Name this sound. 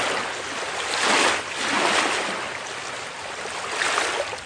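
lake waves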